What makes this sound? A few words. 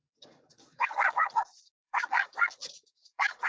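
dog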